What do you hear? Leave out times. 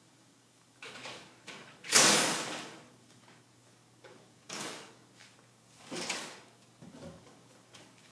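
Sliding door scraping and rattling in its track in a series of rough strokes.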